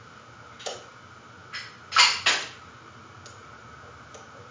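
Lock pick clicking against the pins in the keyway of a Millenco Magnum 7x4 security lock: about six light, sharp clicks at irregular spacing, the loudest two close together a little past two seconds in.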